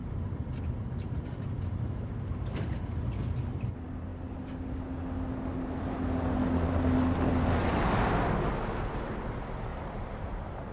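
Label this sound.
vehicle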